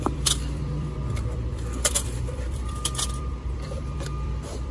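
A few light, sharp metallic clicks and taps of the band clamps on a rubber pipe coupling being handled as it is fitted over a pipe, over a steady low hum.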